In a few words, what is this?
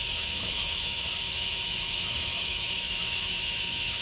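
hiss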